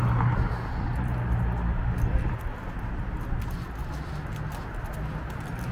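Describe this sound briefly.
Street traffic.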